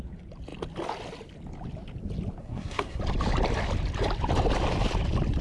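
Wind buffeting the microphone, getting louder about three seconds in, mixed with water splashing and crackling as a hooked bonefish thrashes at the surface.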